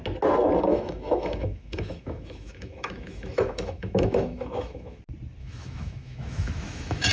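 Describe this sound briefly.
Handling noises from IKEA Maximera drawer parts and a glass insert panel being worked: scattered clicks, knocks and rubbing or scraping.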